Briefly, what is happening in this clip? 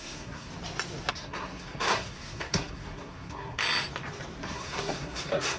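Mukbang eating sounds: chewing, with scattered short clicks and taps of metal chopsticks against a plate, over steady room noise.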